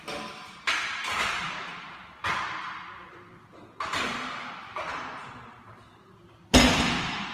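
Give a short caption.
Loaded barbell plates striking the gym floor during a set of heavy deadlifts: a series of sharp thuds, each with a metallic ringing tail.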